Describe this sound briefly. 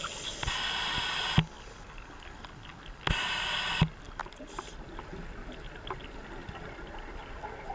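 A scuba diver's exhaled bubbles from the regulator, heard underwater through the camera housing.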